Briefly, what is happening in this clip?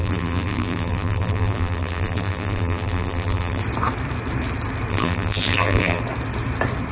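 Fava bean and tomato stew simmering in a clay pot over a gas flame, a steady low bubbling hiss.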